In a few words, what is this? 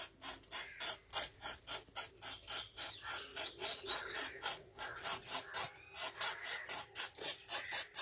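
bat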